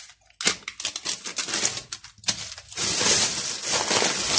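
Hands rummaging in thin plastic shopping bags, the plastic crinkling. It comes as a few short separate rustles at first, then turns to steady continuous crinkling about three seconds in.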